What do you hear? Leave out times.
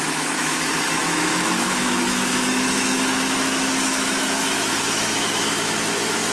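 Case 430 skid steer's diesel engine running as the machine drives on a dirt track.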